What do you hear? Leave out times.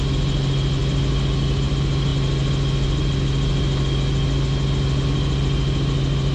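Helicopter in flight, its engine and rotors making a steady, unchanging drone: a strong low hum with a fainter high whine above it.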